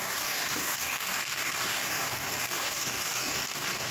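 Food sizzling steadily in a hot pan, with a fine crackle.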